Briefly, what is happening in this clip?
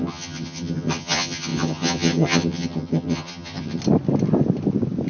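Wind buffeting the microphone: an uneven low rumble with scattered crackles.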